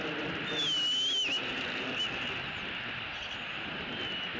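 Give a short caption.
Thin, high bird calls over a steady outdoor hiss.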